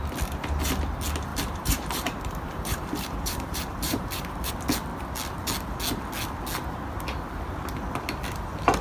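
Rapid light clicking, a few clicks a second, as a small hand tool is turned at a UPVC door hinge to loosen its pins. The clicks thin out near the end, with one sharper click, over a faint low rumble.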